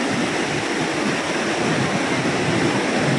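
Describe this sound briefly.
Waterfall pouring down a rock face into a plunge pool: a steady, even rush of falling water.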